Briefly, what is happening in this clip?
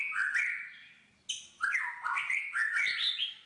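White-rumped shama (murai batu) singing.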